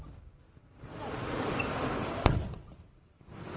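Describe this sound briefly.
Aerial firework shells bursting.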